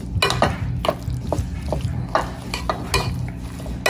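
Gloved hand mixing crab-meat salad with mayonnaise in a ceramic dish: irregular soft clicks and small knocks against the dish, with the loudest pair near the end.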